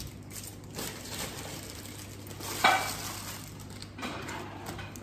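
Cookware and utensils clattering while food is cooked, over a steady hiss, with one loud sharp clank of metal about two and a half seconds in.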